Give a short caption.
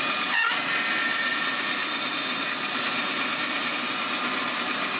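Bandsaw running and its blade cutting slowly through a wooden board to cut a lap-joint tenon.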